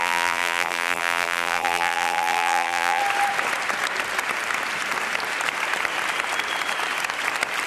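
Audience applauding: dense, steady clapping from a large crowd, with a brief held tone about one and a half seconds in.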